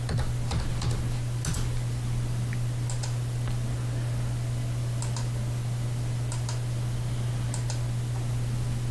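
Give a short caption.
Irregular, faint clicks of a computer mouse and keyboard while dimensions are placed in a CAD sketch, over a steady low hum.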